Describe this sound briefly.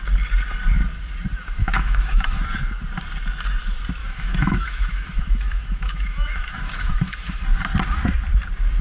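Hockey skates carving and scraping on outdoor ice, with wind rumbling on the microphone.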